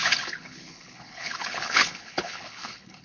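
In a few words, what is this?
water splashing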